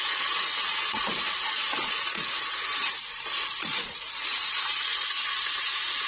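Water spinach stir-frying in a wok: a steady sizzle as a spatula stirs and tosses the greens, with a few sharp knocks of the spatula against the pan.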